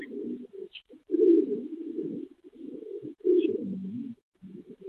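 Racing pigeons cooing: a run of low, rolling coos, each about a second long with short gaps between them. A few brief, faint high chirps of a smaller bird come in over them.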